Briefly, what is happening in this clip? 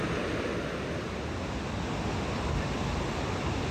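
Steady rush of ocean surf and wind on an open coast.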